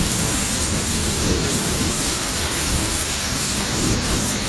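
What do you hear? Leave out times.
Steady pouring rain with rolling thunder.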